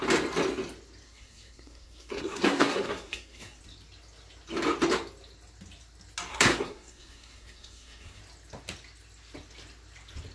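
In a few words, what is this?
kitchen tap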